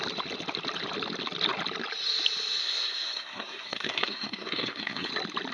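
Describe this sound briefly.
Scuba breathing heard underwater.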